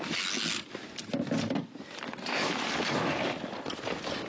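Fabric-covered inflatable pontoons and their nylon straps rustling and scraping as they are handled and strapped down, in several irregular bursts.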